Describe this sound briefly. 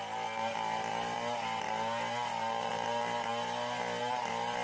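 A steady high hiss.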